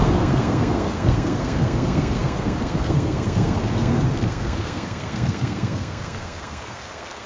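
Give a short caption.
Steady rain with rolling thunder.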